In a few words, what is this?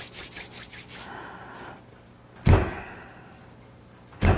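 hand rubbing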